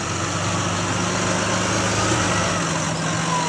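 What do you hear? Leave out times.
John Deere 6170R tractor's six-cylinder diesel engine running while pulling a New Holland BigBaler 1290 square baler.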